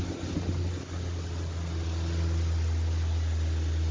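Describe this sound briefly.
Motorboat engine running with a steady low hum as the boat moves slowly over calm water.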